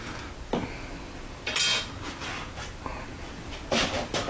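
Metal scraper blade scraping leftover hot glue off a wooden board. There is a light knock just under a second in, a short, sharp scrape about two seconds in, and a run of quick scraping strokes starting near the end.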